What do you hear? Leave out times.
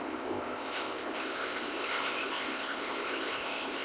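Spray adhesive hissing as it is sprayed on.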